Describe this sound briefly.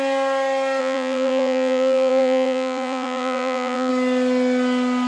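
Air raid siren sounding the 10 pm curfew signal: one long, loud wail with many overtones that slowly falls in pitch.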